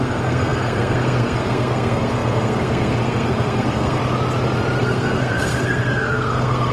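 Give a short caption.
Emergency-vehicle siren wailing, rising and falling in pitch.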